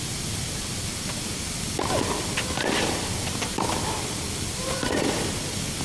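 Tennis ball struck back and forth in a baseline rally on a grass court: about five sharp racket hits, roughly a second apart, over a hushed crowd.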